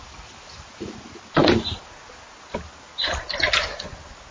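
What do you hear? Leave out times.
Typing on a computer keyboard: irregular keystroke clicks.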